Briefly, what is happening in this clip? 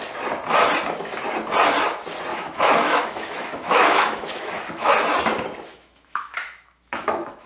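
Hand plough plane cutting a groove along the length of a wooden board.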